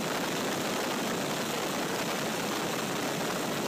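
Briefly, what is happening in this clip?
Intercooled turbo-diesel motorcycle engine running loud and steady at road speed, heard right beside the engine, mixed with wind rushing over the microphone.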